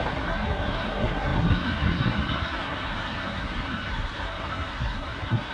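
Airbus A320neo airliner on landing approach, its geared turbofan engines giving a steady broad jet rush with a faint whine. Gusts of storm wind buffet the microphone with a low rumble, and there is one sharp thump near the end.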